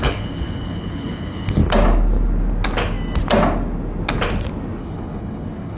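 Sharp clicks and taps of metal surgical instruments, about seven spread over the first four and a half seconds. A steady tone with several pitches sounds for about a second near the start.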